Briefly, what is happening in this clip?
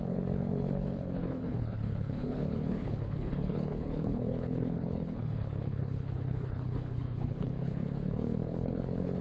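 Vespa scooter's single-cylinder four-stroke engine heard through an aftermarket Prospeed exhaust on the move. Its note climbs as the scooter accelerates and falls back when the throttle eases, several times over.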